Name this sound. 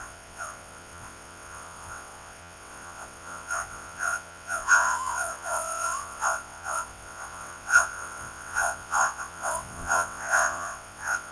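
beagle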